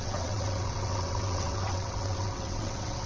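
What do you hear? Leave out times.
Diesel engines of a JCB 3DX backhoe loader and a Swaraj 744 FE tractor running steadily.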